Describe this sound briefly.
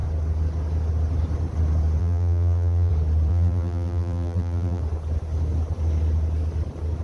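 Passenger ferry's engine running with a steady low hum, under a wash of wind and water noise.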